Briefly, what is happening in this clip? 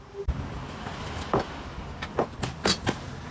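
Pneumatic nail gun firing into the panels of a wooden drawer box: a string of sharp, irregular shots over a steady background hum.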